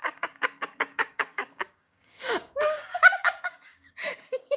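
A person laughing in a quick run of rhythmic ha-ha bursts, about six a second, that stops after about two seconds, followed by a few shorter laughs.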